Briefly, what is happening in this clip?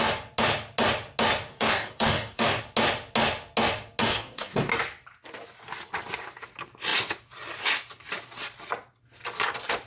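A hammer striking a carbon-steel knife blade whose edge is set on a metal rod on an anvil.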